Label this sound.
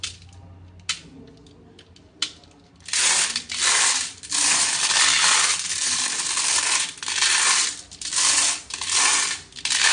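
marbles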